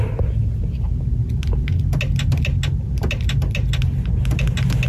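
Irregular light clicks and taps of handling, over the low, steady run of the car's engine idling after being started with the smart card.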